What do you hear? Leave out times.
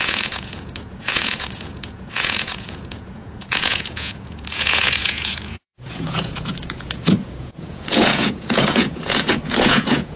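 Slime being pressed, squeezed and pulled by hand.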